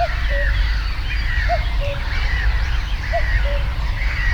04:00 Berlin, Buch, Moorlinse - pond, wetland ambience